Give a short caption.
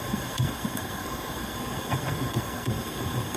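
Metal dental hand scaling instrument clicking and scraping against the plastic teeth of a typodont in short, irregular strokes.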